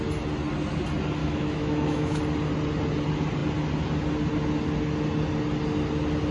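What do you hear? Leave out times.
A steady mechanical hum with a few steady tones in it.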